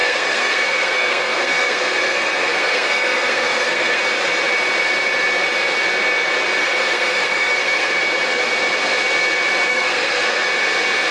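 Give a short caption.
F-4EJ Phantom II's twin J79 turbojets idling on the ground: a steady high-pitched whine over a constant rush of jet noise, unchanging throughout.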